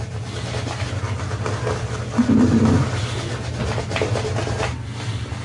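Vie-Long Lord Randal shaving brush being worked over a lathered, bearded face: a faint, soft scratchy swishing of bristles on skin.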